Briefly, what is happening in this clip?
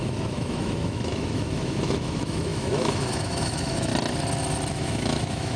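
Many motorcycle engines idling together in a stationary pack, a steady mixed engine drone.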